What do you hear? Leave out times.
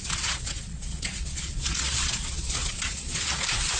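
Cut white paper strips rustling and crinkling in irregular bursts as they are wound by hand around a paper pole.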